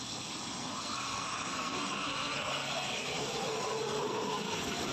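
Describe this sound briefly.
Steady outdoor ambience with insects buzzing.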